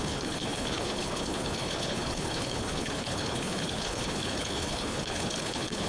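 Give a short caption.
Underwater ambience as heard by a submerged camera: a steady low hiss with scattered faint clicks and crackles.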